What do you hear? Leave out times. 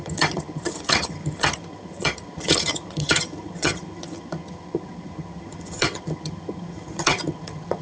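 Plastic zip-top bag and food packaging rustling and crinkling as they are opened.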